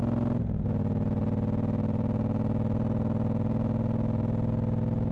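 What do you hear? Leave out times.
Triumph 1200 cc parallel-twin motorcycle engine on the move, heard raw from the bike.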